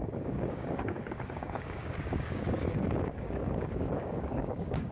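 Aerial fireworks bursting: booms and cracks over a steady rumble, with a sharp bang near the end.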